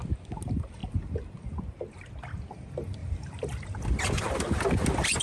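Small wavelets lapping against a wooden dinghy's hull and the sandy shore in shallow water, soft little splashes. About three and a half seconds in, the sound gets louder: busier, sharper splashing with wind on the microphone.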